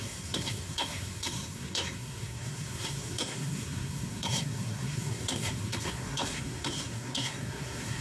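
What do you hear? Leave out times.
A metal spatula scraping and clanking against a steel wok during stir-frying, over a steady sizzle of frying food.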